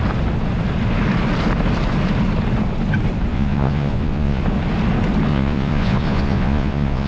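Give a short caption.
Wind buffeting the bike-mounted camera's microphone and a mountain bike's tyres rumbling over a gravel forest road, a steady low roar with scattered clicks and rattles from bumps in the surface.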